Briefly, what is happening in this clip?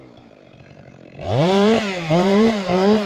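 Chainsaw revving up for a series of cuts into a fallen tree, about a dozen in all, dropping back to idle between each.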